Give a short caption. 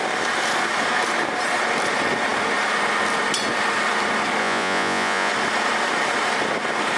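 Fire apparatus diesel engines running steadily, a continuous drone with several held tones.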